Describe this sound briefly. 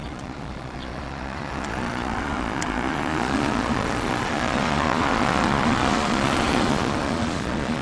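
2006 Yamaha YZF-R6's inline-four idling steadily through an SC Project GP M2 slip-on silencer.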